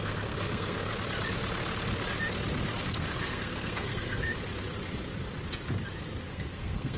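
A Jeep's engine idling steadily, with a few faint short chirps above it.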